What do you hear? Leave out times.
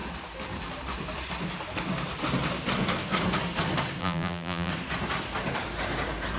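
Steam locomotive hauling passenger coaches past.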